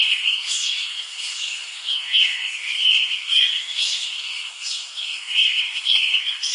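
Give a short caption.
Birds chirping: many short, high calls at an irregular pace.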